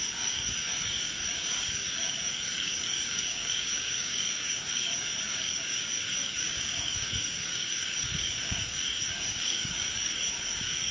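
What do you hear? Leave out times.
A continuous chorus of crickets and other night insects, an unbroken shrill trilling that holds steady throughout.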